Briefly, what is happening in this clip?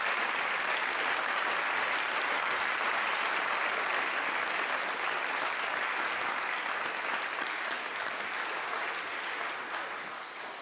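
Audience applauding.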